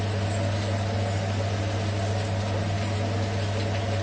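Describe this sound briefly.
A steady low electrical or motor hum runs throughout.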